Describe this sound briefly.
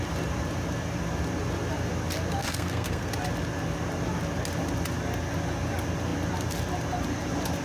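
A card-backed plastic fishing-hook package being handled and opened by hand.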